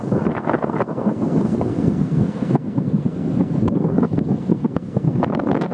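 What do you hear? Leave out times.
Road and engine noise of a moving vehicle heard from on board, with wind buffeting the microphone.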